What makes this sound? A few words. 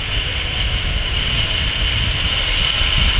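locomotive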